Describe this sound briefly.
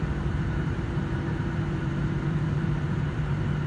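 Cabin noise of a jet airliner taxiing on the ground: a steady low rumble with a constant engine hum at idle thrust and faint air-system hiss.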